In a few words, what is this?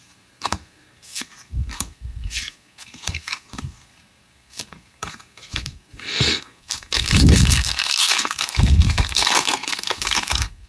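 booster pack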